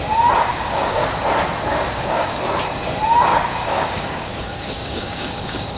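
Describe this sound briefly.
Steady high drone of insects.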